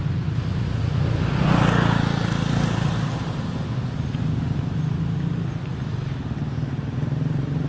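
An engine running steadily at idle with a low, even hum, swelling into a louder rush of noise for about a second and a half around two seconds in.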